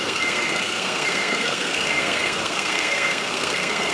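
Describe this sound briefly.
Reversing beeper of a radio-controlled model heavy-haulage truck.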